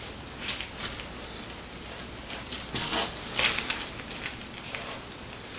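Paint pen nib scratching on a paper hang tag in short strokes, faint and scratchy, coming in small clusters.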